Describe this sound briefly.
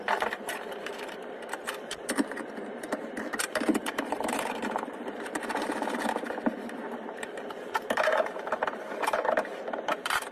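Chrome urinal flush valve being fitted and tightened by hand: scattered metal clicks, taps and scrapes, with a steady hum underneath.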